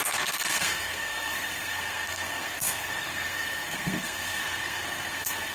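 Plastic K'nex rods and connectors clicking as pieces are handled and snapped together: a quick rattle of clicks at the start, one sharp snap about three seconds in, and a faint click near the end.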